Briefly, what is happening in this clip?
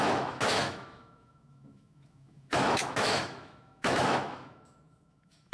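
9mm semi-automatic pistol shots, a Glock 19 Gen 4 firing, cracking one after another at uneven intervals, each with a brief echoing tail. There are more shots than a single five-round string, so other guns on the range are likely mixed in.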